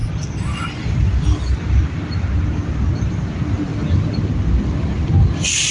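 Outdoor ambience: a low, uneven rumble with a few faint high chirps, and a short, loud hiss about five and a half seconds in.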